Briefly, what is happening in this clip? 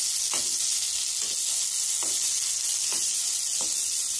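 Cubed raw potatoes sizzling steadily in hot oil in a nonstick frying pan, with light taps and scrapes as a wooden spatula stirs them.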